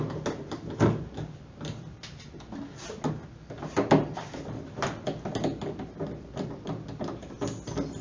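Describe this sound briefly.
Hand screwdriver and the plastic cabinet parts of an LG top-loading washing machine being handled during disassembly: scattered clicks and knocks.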